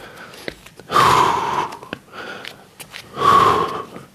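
Three heavy, forceful breaths, about two seconds apart, from a person exerting themselves during a walkout-to-plank exercise.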